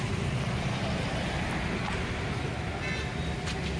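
An SUV running and rolling slowly at close range, a steady low engine and tyre rumble with street noise around it. A brief click sounds about two seconds in.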